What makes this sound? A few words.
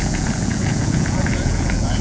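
outdoor ambience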